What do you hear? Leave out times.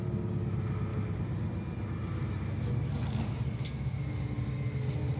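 Solaris Urbino 12 III city bus driving along, heard from inside the passenger cabin by the door: a steady low engine hum with road noise.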